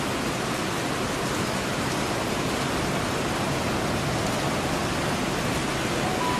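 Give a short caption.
Airbus A350-941 with Rolls-Royce Trent XWB engines at takeoff thrust: a steady, loud rush of jet noise as it accelerates down a wet runway, lifts off and climbs away.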